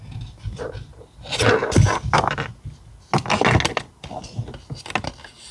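Handling noises of a plastic centre-console trim panel and a cable: scattered plastic clicks and rustles as the dual USB port's wires are fed through the panel opening and the port is worked into place. There are two louder bursts of clatter, about two seconds and three and a half seconds in.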